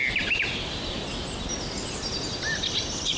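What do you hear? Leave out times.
Small songbirds singing and chirping.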